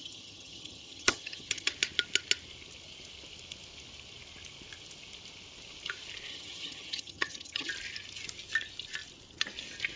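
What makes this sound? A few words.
sizzling food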